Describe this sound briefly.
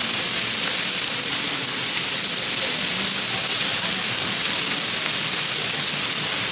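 Chicken kebabs sizzling on a flat-top griddle, a steady hiss of frying.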